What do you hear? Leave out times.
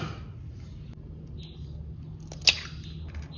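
An egg cracked into a glass bowl of mashed tofu.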